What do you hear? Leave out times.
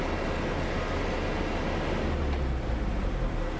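Heavy diesel truck engine running steadily on a concrete pour site.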